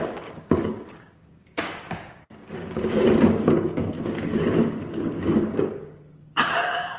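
Small plastic paint bottles knocking and clattering against each other and the tabletop as they are pushed together into a pile. Separate knocks at first, then a busy run of rattling, and a sudden louder burst near the end.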